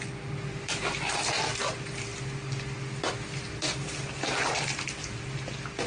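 A ladle stirring a big aluminium pot of hot pork-blood stew: the liquid sloshes in a few swells, and the ladle clinks sharply against the pot about half a second in and again twice near the middle. A steady low hum runs underneath.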